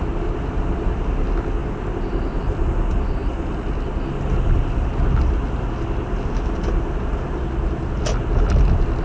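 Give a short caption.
Steady low rumble of road and engine noise inside a car moving at highway speed, as picked up by a dashcam.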